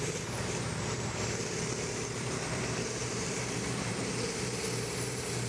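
Farm tractor's diesel engine running under full load, pulling a weight-transfer sled. A steady, heavy drone, with a faint high whine above it.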